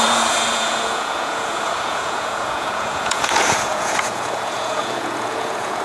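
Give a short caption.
Hangar 9 Twin Otter radio-controlled scale model flying two passes.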